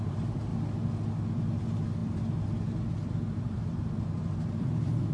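1978 Chevy C10 pickup cruising at a steady speed, heard from inside the cab: a steady low exhaust drone through Flowmaster Hush Power HP2 mufflers, which are pretty loud. The drone swells a little near the end.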